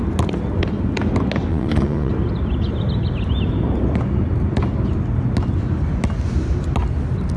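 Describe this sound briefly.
Basketball bouncing on a concrete court.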